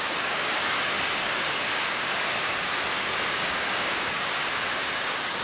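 Electric drill running steadily as its bit bores a hole through the wall of a white PVC pipe fitting, a loud, even noise.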